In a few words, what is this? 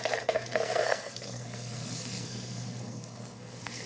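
pouring beans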